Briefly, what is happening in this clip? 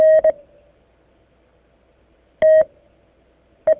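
Morse code (CW) received on the 20-metre band through the CQ100 VoIP transceiver: one steady, mid-pitched tone keyed on and off in dots and dashes.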